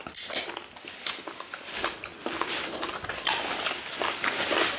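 Mouth sounds of eating fufu and meat in ogbono soup by hand: chewing, with a string of short wet lip smacks and clicks, the sharpest about half a second in.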